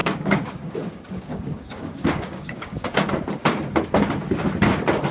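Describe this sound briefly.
Holstein cows' hooves clattering down the stepped ramp of a livestock truck.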